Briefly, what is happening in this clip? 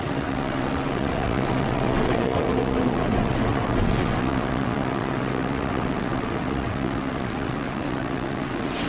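Steady low mechanical hum with a faint hiss behind it, as from a fan or ventilation running.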